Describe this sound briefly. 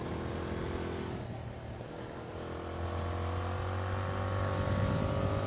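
Yamaha MT-07's 689 cc parallel-twin engine running through its stock exhaust under riding load. The pitch climbs in runs and drops back at several gear changes, ending in a long steady pull as the bike accelerates.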